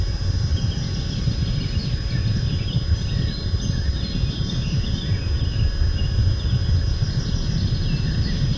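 Outdoor ambience: a steady low rumble with many small birds chirping and singing in the background, and a faint steady high-pitched whine.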